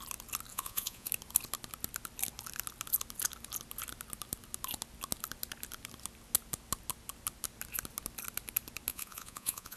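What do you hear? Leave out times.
Close-up clicking and crunching of teeth biting and prying at an acrylic fingernail, a rapid, irregular run of small sharp clicks right at the microphone.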